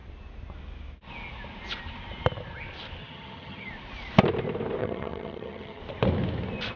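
Tennis ball struck with the racket on one-handed topspin backhands: three sharp hits about two seconds apart, the middle one loudest, with birds chirping.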